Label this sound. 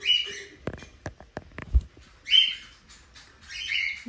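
parrot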